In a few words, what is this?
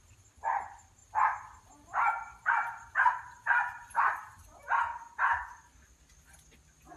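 dog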